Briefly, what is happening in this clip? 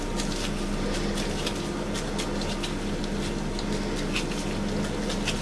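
Disposable-gloved hands kneading and pressing soft mashed potato into a cup shape: faint soft squishes and many small sticky clicks, scattered irregularly, over a steady low hum.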